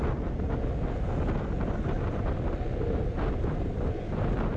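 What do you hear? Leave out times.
Steady wind rushing over the microphone of a camera carried on a moving bicycle, with no letup.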